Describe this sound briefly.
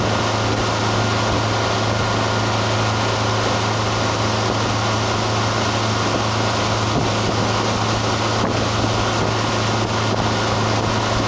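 Outboard motor of a ski boat running at a steady 2800 RPM under the load of towing a water skier: an even, unchanging drone. Wind buffets the microphone and the wake rushes beneath it.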